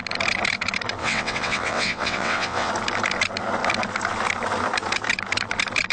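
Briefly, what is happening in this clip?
Electric dirt bike riding over a rocky trail: a loud, continuous mix of tyre and chassis noise with dense, rapid knocks and rattles, heard close up from a camera mounted on the rear fender.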